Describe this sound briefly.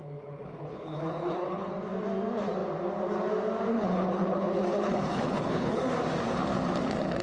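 Rally cars at full race pace: a Ford Fiesta rally car comes in loud, its engine revs rising and falling sharply through gear changes.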